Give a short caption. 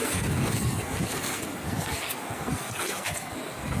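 Wind buffeting the microphone over small waves washing in on a sandy beach.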